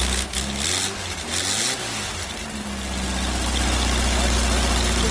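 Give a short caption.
1835cc air-cooled VW flat-four engine running on its first start after 29 years of sitting.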